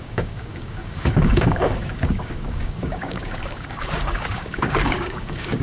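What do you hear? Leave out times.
Wind and sea noise on a small drifting boat at sea: a steady low rumbling haze with scattered knocks and clatters.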